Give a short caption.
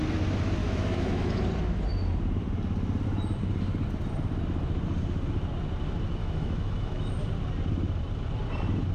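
Flatbed tow truck's engine idling steadily, a continuous low rumble, while its wheel lifter is hooked onto a van, with street traffic around it.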